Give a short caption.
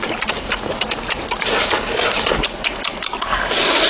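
Close-up eating sounds: a quick, irregular string of wet clicks from chewing and lip-smacking on grilled octopus.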